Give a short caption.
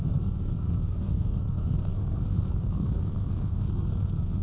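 Steady low rumble of a motorcycle at cruising speed with wind and road noise, heard from the rider's seat: a 2017 Harley-Davidson Road King's Milwaukee-Eight 107 V-twin.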